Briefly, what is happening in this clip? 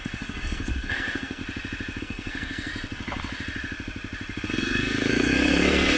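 Honda CRF250L dirt bike's single-cylinder four-stroke engine running at low revs with a steady, even pulse as the bike eases down into a soft sand creek crossing.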